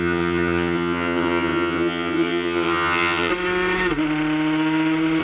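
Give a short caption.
Suzuki RG150 two-stroke single-cylinder engine under full throttle, heard onboard.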